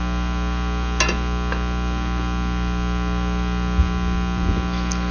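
Steady electrical mains hum with a stack of overtones, with a faint click near one and a half seconds in and a soft low knock later on.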